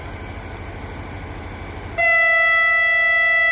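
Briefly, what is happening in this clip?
Diesel locomotive idling with a steady low rumble.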